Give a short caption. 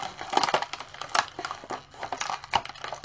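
Plastic action-figure parts being handled: a continuous run of irregular small clicks, taps and rustles as a head on a Hulk figure is swapped for another.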